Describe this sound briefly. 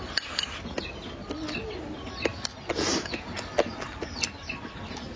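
Close-up eating sounds: chewing and many sharp clicks of chopsticks against a bowl. Behind them, chickens cluck and small birds chirp.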